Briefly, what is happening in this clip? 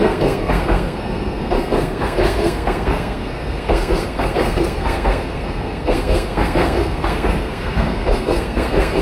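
A JR Freight container train pulling out, its container wagons rolling past with a steady clickety-clack of wheels over the rail joints.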